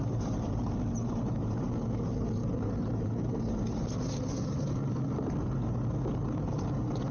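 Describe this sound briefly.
Outboard engines of a towboat running steadily at low speed while it manoeuvres, a continuous low engine drone.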